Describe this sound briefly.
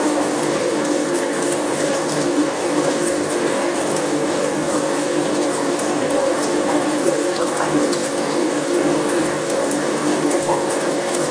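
Running aquarium with water circulating: a steady trickling, splashing water sound with faint scattered ticks, over a steady low hum.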